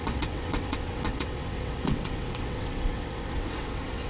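Quick double clicks of the clock's small time-setting switches being pressed and released, about five presses at roughly two a second, stopping after about two seconds. A low steady hum lies under them.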